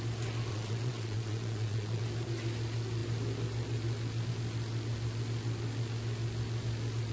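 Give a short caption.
Steady low machine hum, unchanging throughout.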